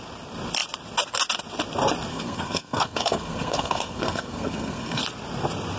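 Clear plastic packing tape crackling and clicking as it is handled and pressed down, a scattered run of sharp crackles for a few seconds after a quiet start.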